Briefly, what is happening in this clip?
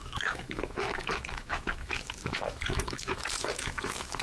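Close-miked chewing of aloe gel and honeycomb: a dense run of irregular crackling clicks and mouth sounds.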